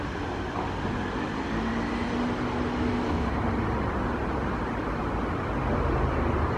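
Steady rumble of urban road traffic, a continuous wash of distant cars, growing slightly louder toward the end.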